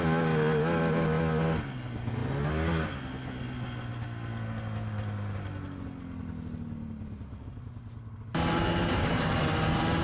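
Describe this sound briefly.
Vintage Polaris two-stroke snowmobile engine revving up and dropping back in repeated bursts as the sled is worked out of a snow-filled ditch.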